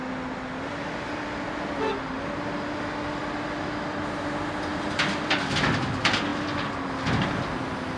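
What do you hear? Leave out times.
Komatsu PC240LC excavator's diesel engine running under work, its pitch stepping up and down.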